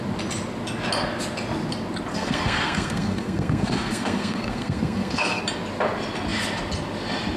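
Tableware clinking and knocking: glasses, bottles and cutlery on a table, a few sharp clinks, one ringing briefly just past the middle, over a murmur of background voices.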